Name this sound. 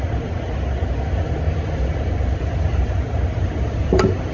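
machine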